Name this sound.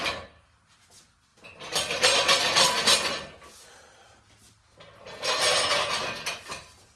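wheel dolly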